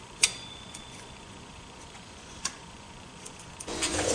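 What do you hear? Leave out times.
Small metal clicks and taps of a pick working at a snap ring on a Motobecane AV7 moped engine.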